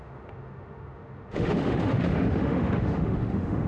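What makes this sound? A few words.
thunder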